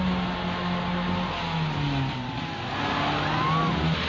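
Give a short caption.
An off-road 4x4's engine revving hard in deep mud.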